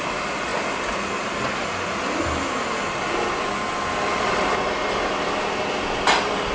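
Ecovacs Deebot robot vacuum cleaner running steadily as it cleans the floor. Near the end there is a single sharp click.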